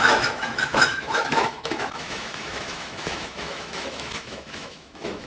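Rustling fabric and light knocks of plastic toys as a zipped cloth toy-storage bag full of toys is stuffed into a canvas basket. The clatter is busiest in the first couple of seconds, then dies down to quieter rustling.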